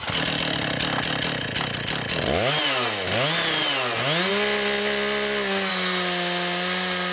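Two-stroke chainsaw mounted in a chainsaw mill: it idles, is revved up and down three times, then is held at full throttle while ripping along a log, its pitch stepping down slightly about five and a half seconds in.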